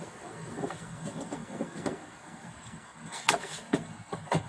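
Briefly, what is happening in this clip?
Scattered clicks and knocks of a screwdriver and hands working on the plastic back cover of a flat-panel TV as its screws are taken out.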